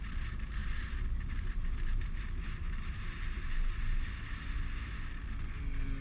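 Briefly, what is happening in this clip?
Car driving at low speed, heard through an externally mounted camera: a loud, steady low rumble with wind noise on the microphone.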